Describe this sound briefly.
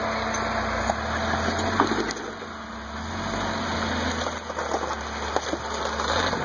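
Jeep Cherokee XJ engine running at low revs as it crawls over rock ledges.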